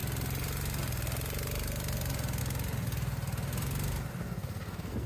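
A go-kart's small engine, mounted in the bed of a mini pickup-truck body, running loudly with a steady low hum. The sound drops in level about four seconds in.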